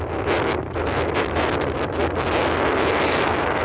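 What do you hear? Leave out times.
Wind rushing over the microphone on a moving motorbike, with the bike's engine and road noise underneath.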